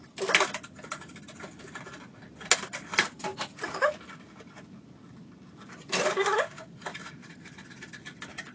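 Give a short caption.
A white plastic jug being cut apart with a knife and scissors: irregular crackling clicks and scrapes as the blade works through the plastic.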